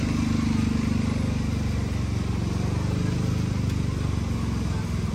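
An engine running steadily close by, a low, even rumble with a rapid pulse, like a motorcycle idling.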